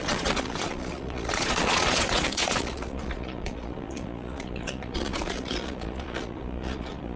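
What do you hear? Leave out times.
Plastic packaging and bags rustling and crinkling as items are handled, in a few short bursts.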